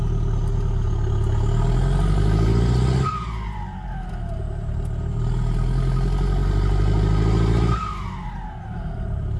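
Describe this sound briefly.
Ford F1000's turbodiesel engine pulling hard through the gears from inside the cab, its turbo whistle rising with the revs.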